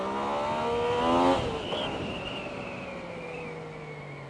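Yamaha FZ-09 motorcycle's three-cylinder engine pulling hard in first gear, its revs rising steadily for about a second and a half before dropping back and slowly sinking as it eases off.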